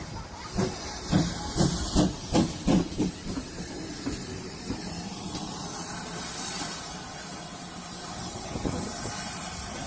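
GWR 56xx class 0-6-2T steam tank locomotive hissing loudly and steadily, with a quick run of about six sharp exhaust chuffs, a little over two a second, starting about a second in.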